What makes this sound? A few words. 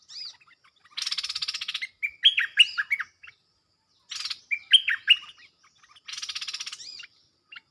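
bulbul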